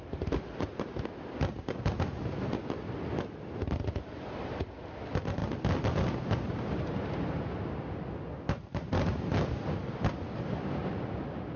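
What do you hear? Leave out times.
Aerial fireworks display.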